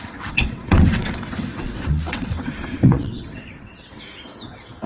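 Knocks and thunks from an Ursus 1224 tractor's steel cab step and cab as someone climbs up into the cab: a loud thunk about a second in, a second one about two seconds later, and lighter knocks and rustling between.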